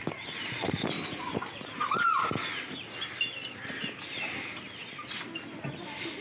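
Water buffalo feeding at a trough of chopped fodder, with scattered knocks and rustles, the loudest about half a second in. About one and a half seconds in comes one rising-and-falling bird call, and small birds chirp faintly throughout.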